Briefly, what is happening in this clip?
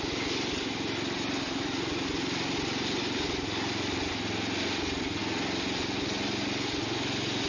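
Riding lawn tractor's small engine running steadily as the tractor is driven over grass.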